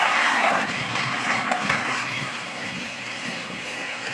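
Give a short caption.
Plastic toy vehicles and track pieces being handled, clicking and rattling with a gear-like ratcheting.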